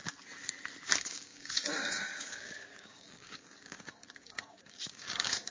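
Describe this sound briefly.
Frozen creamed chipped beef packet being ripped open by hand, with irregular tearing and crinkling crackles in several spurts.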